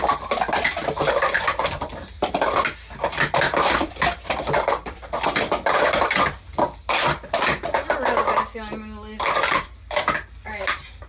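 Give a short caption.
Plastic sport-stacking cups clacking rapidly and continuously as two stackers build up and take down their stacks in a practice cycle run.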